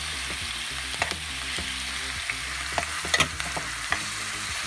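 Chopped seasoned beef sizzling steadily as it fries in a stainless steel pot, with a metal spoon clicking and scraping against the pot as the meat is stirred; a few sharper clicks come around three seconds in.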